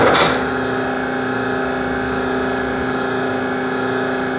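Steady electrical mains hum with a few faint constant tones: the room tone of the recording, with nothing else going on.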